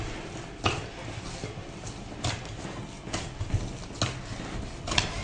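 Hands kneading soft baklava dough in a glass bowl: irregular squelching slaps and knocks, about one a second, as the dough is pressed and folded against the bowl.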